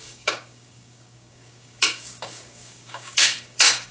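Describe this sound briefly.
Scattered clicks and light metallic knocks from handling nuts and a socket wrench on a Toyota Prius hybrid battery's bus-bar plate.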